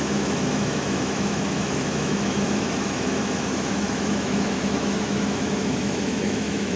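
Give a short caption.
Steady machine drone with a constant low hum, unchanging throughout.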